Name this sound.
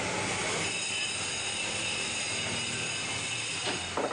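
hammer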